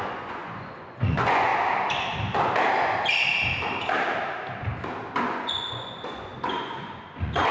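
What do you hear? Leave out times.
Squash rally.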